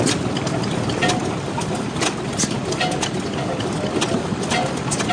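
Old Gardner single-cylinder horizontal stationary engine running slowly, a steady mechanical clatter with sharp clicks from the engine coming unevenly about once a second.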